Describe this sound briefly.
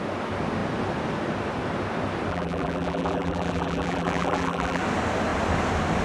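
Steady rushing wind and water noise on the open deck of a moving ship, with no pitched tones.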